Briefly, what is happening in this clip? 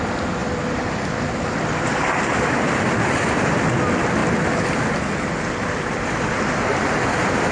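Speedrunner III fast ferry passing close by as it comes in: a steady engine hum under the rush of churning water.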